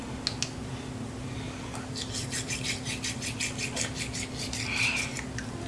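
Child's manual toothbrush scrubbing teeth in quick back-and-forth strokes, about six a second, starting about two seconds in and stopping shortly before the end. A couple of light clicks come about half a second in, over a steady low hum.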